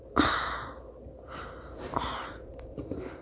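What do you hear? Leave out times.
A child breathing close to the microphone.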